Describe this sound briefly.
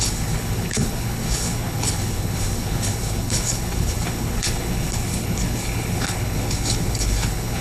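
Baseball trading cards being thumbed through and sorted by hand, their edges flicking and ticking against one another.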